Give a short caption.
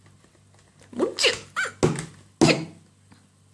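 Ginger kitten biting at the top edge of a laptop screen.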